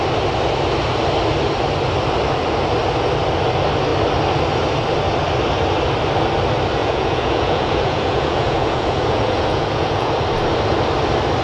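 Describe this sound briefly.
Boeing 717's twin rear-mounted Rolls-Royce BR715 turbofans on final approach, a distant steady jet rumble and hum.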